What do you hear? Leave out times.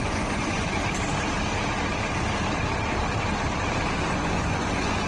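Caterpillar tracked excavator's diesel engine running steadily as it works its hydraulic arm and bucket.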